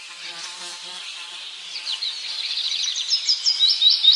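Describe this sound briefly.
High-pitched chirping and twittering.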